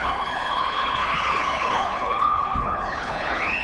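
Concert crowd cheering and screaming, many high voices overlapping in a steady din.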